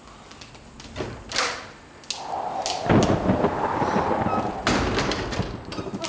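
Several thuds and knocks as a wooden door is swung and pushed shut, the loudest near the end, over a loud rumbling noise from about the middle on.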